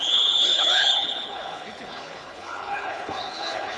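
A referee's whistle blown once near the start, a single shrill, steady note lasting about a second, over shouts from around the mat.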